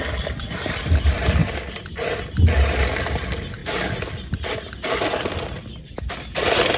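Six-wheeled RC crawler truck driving over lumpy dirt: the electric motor and gears whirr while the tyres crunch and scrape over clods, louder near the end as it passes close.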